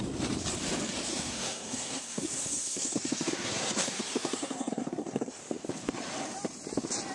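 Snowboard riding over chopped-up snow: a steady rushing scrape of the board on the snow with wind on the microphone, turning into a rapid crackling chatter from about two seconds in.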